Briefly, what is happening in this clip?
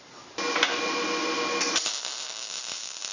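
MIG welder's arc sizzling and crackling on mild steel in three runs.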